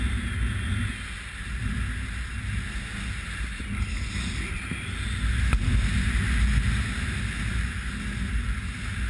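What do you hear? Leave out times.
Wind rushing over the microphone of a camera worn by a skydiver flying under an open parachute canopy.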